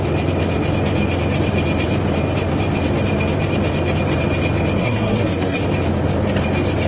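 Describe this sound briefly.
Hand saw rasping steadily through a large block. Near the two-thirds mark there is a brief warbling chirp.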